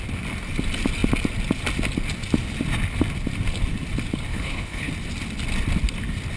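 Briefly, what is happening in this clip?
Mountain bike riding fast on a dirt trail: a steady rumble of tyres and wind on the handlebar-mounted microphone, with scattered sharp rattles and knocks from the bike over bumps.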